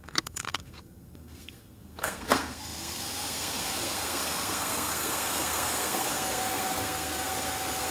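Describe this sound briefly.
Scattered small clicks and scrapes over a low hum.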